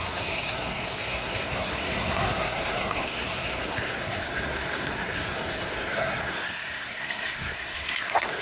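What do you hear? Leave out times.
Small trout stream flowing: a faint, steady rush of water.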